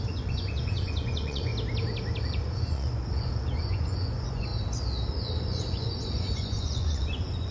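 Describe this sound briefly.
Steady, evenly pulsed high insect chirring with groups of quick falling bird chirps now and then, over a low hum.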